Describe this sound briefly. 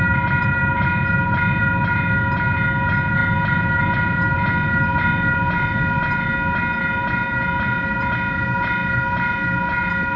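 Level crossing warning bells ringing in a steady, rapid high peal over the low rumble and clatter of a freight train passing over the crossing.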